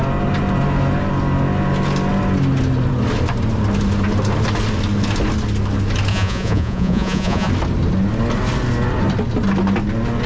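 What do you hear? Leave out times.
BMW E46 rally car engine heard from inside the cabin at full stage pace, revving up and dropping back repeatedly through gear changes and lifts for corners. Frequent short clicks and knocks of gravel and water thrown against the car run alongside it.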